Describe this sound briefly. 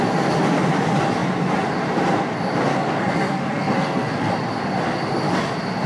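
Inside a JR Keiyo Line commuter train car running at speed: the steady rolling noise of wheels on rails.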